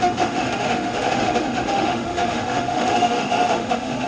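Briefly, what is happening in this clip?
Drill press running with a steady motor hum while its bit cuts holes through an aluminum plate into a sacrificial wood block beneath.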